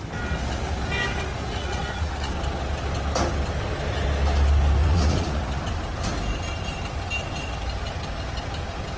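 Kubota M7040 tractor's diesel engine running as the tractor is driven across onto a truck, a steady low rumble that grows louder for about a second around four and a half seconds in. A single sharp knock about three seconds in.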